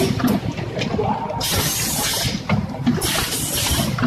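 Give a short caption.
Rotary premade-pouch packing machine running in its cycle.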